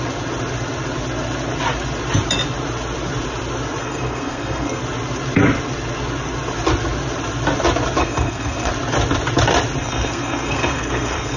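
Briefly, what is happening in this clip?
Chicken breast pieces sizzling in sauce in a skillet as they are stirred with a spatula, with a handful of sharp knocks of the utensil against the pan.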